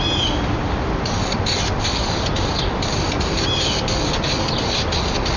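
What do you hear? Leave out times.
Aerosol can of wrinkle paint spraying: a steady hiss with a couple of short breaks between passes.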